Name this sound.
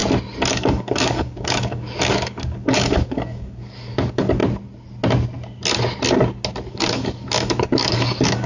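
ratchet wrench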